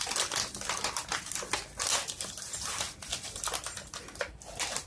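Plastic packaging of a Lunchables nachos tray crinkling and crackling as it is pulled and peeled open by hand, in an uneven run of quick crackles, loudest about two seconds in.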